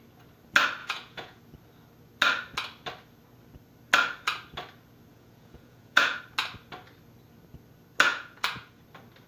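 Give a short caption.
Crosman Legacy 1000 multi-pump air rifle being pumped: each stroke of the pump lever gives a quick cluster of sharp clacks and clicks. There are about eight strokes, coming a little further apart each time, as the gun's air reservoir is charged for a shot.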